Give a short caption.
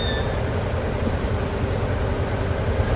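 Class 47 diesel locomotive's Sulzer twin-bank V12 engine running with a heavy low rumble.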